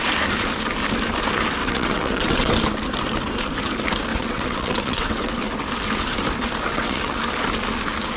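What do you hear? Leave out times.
Wind rushing over a GoPro's microphone and a mountain bike rolling fast over dry dirt and small rocks.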